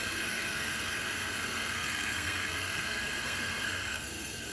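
Steady hiss of an argon-shielded welding torch on a hollow pipe welding machine as it seam-welds a metal tube, over a low machine hum. The hiss drops away about four seconds in.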